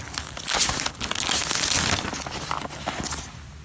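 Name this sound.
plastic wrap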